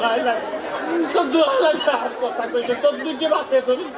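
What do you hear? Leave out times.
Speech only: voices talking back and forth, at times over one another, with no other distinct sound.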